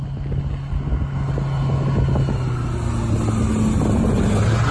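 Light seaplane's piston engine running steadily, slowly growing louder, with wind rumbling on the microphone.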